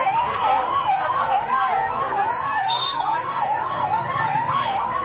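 Emergency vehicle siren sounding loudly in a fast yelp, its pitch sweeping up and down about two and a half times a second without pause.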